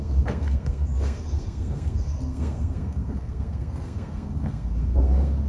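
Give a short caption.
Footsteps on a paved path, with a steady low rumble of wind on the microphone throughout.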